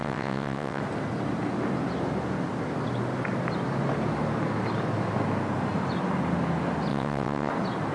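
Steady outdoor background noise with a low rumble, like distant traffic, and faint short high chirps every second or so.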